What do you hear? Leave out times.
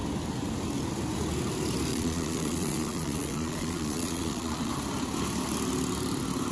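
Racing go-kart engines running at speed on the track.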